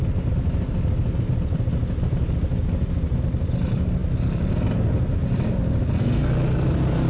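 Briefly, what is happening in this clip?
Rusi Flash GP 150Fi scooter's 150 cc fuel-injected engine idling with a steady low rumble while stopped in traffic.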